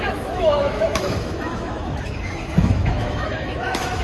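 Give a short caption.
Indistinct voices echoing in a large sports hall.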